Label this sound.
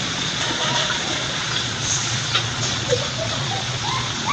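outdoor ambience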